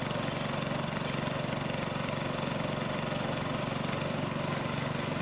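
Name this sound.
petrol engine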